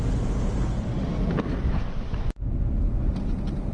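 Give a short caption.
Road noise heard from inside a moving car's cabin: a steady low rumble of engine and tyres, with a tyre hiss from wet pavement.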